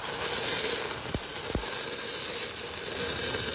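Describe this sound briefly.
Stick (shielded metal arc) welding with a 1/8-inch E6010 rod on a pipe branch root pass.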